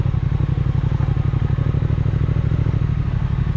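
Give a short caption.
Triumph Speed Twin 1200's parallel-twin engine running steadily at an even pitch, with no revving.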